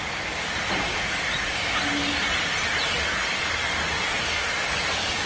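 Steam locomotive approaching slowly with an even hiss of steam and running noise. A held whistle note cuts off just after the start.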